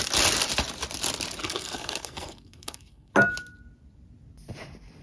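Clear plastic bakery bag crinkling as a pastry is taken out of it, then a single sharp clink with a brief ring from a ceramic plate about three seconds in, followed by faint rustling.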